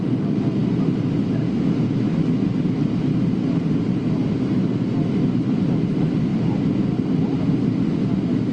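Steady, unbroken cabin noise of a Boeing 737-700 in flight on final descent, heard from inside the passenger cabin, deep and even with no distinct events.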